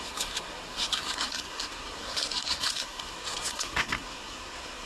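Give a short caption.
Steady rushing water noise.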